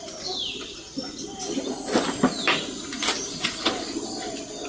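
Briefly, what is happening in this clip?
Birds calling.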